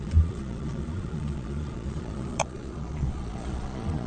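Car engine and road rumble heard from inside the cabin as the car moves off, steady and low. A soft thump comes about half a second in, and a single sharp click a little past the middle.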